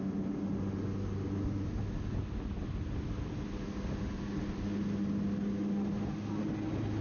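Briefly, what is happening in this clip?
Motorboat engine running under way with water rushing past the hull and wind buffeting the microphone.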